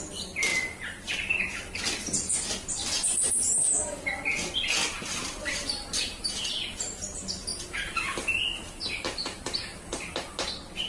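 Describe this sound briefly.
Birds chirping over and over in short, quick calls.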